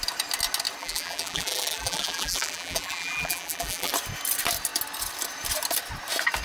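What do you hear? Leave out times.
Irregular metallic clicks, clinks and rattles of hands working on a metal computer case and its parts, in quick clusters with short gaps.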